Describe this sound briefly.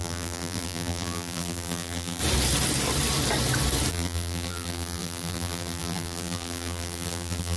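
Marinated meat sizzling on an electric grill pan, a steady frying hiss.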